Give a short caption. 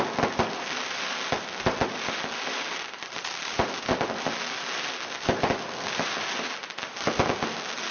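Aerial fireworks bursting overhead: a dense, unbroken crackle of many sharp pops and bangs.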